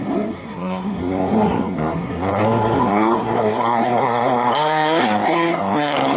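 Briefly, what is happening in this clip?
Folkrace cars' engines revving hard on a snow track, the pitch climbing through the gears and dropping as the drivers lift off for corners.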